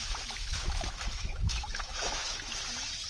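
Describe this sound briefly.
Water splashing and dripping as a cast net is hauled out of a shallow pond by hand, with the sloshing of legs wading through the water.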